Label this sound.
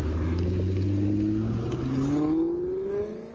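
car exhaust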